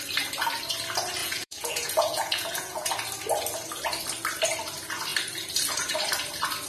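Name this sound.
running water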